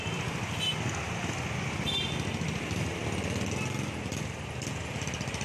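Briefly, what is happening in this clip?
Diesel engines of large coach buses pulling out into traffic.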